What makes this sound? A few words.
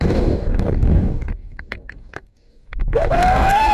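wind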